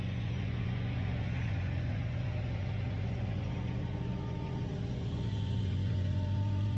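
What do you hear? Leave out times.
Vermeer CTX mini skid steer's engine running steadily and loud.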